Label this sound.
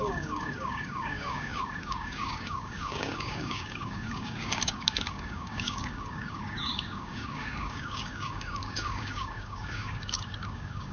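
chirping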